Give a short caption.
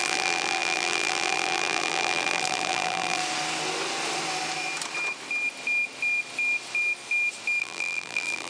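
Caterpillar crawler excavator's diesel engine and hydraulics running steadily.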